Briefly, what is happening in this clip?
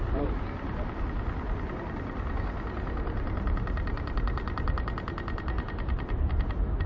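City street ambience: traffic running on wet roads, with passers-by talking.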